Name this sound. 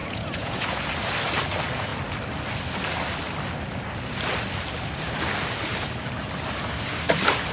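waves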